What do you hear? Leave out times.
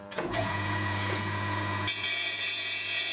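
Electric wet tile saw starting up and running with a steady motor hum.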